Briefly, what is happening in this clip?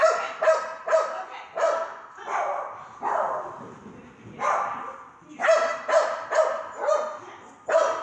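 A curly-coated poodle-type dog barking repeatedly.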